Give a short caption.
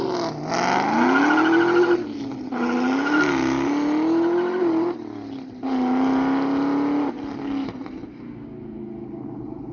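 2003 Mustang Cobra's supercharged 4.6-litre V8 running through a Bassani catback exhaust with long-tube headers and an X-pipe, revving up and down in several pulls as the car drives and accelerates.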